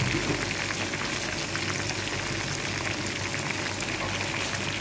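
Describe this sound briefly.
Chicken breast pieces frying in hot, bubbling oil: a steady sizzle dotted with constant small crackles.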